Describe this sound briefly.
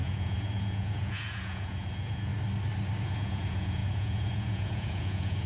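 Union Pacific diesel locomotive's multi-chime air horn sounding three blasts for a grade crossing.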